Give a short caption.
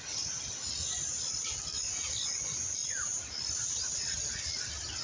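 Birds chirping and calling.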